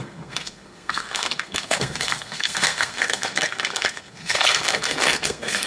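A foil booster-pack wrapper being torn open and crinkled by hand. The dense crackling starts about a second in and is loudest near the end.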